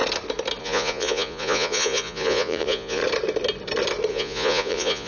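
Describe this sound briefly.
Hand-cranked single-punch tablet press running.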